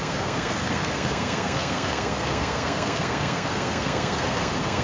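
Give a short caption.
Steady rushing of churning, foaming seawater splashing against shoreline rocks.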